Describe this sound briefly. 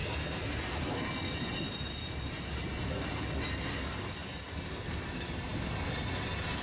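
Freight cars of a salt train rolling past over a switch, their wheels squealing in thin, high screeches that come and go over the steady rumble of the cars.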